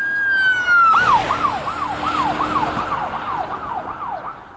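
Police car siren: a held wail that slides slightly down, then switches about a second in to a fast yelp sweeping up and down about three times a second, fading out near the end.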